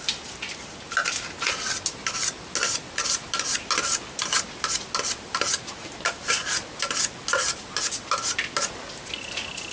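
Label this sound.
spoon stirring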